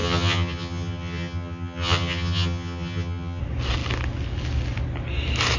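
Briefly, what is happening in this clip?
Slicker brush raked through the fur trim of a parka hood: a scratchy brushing sound with each pass.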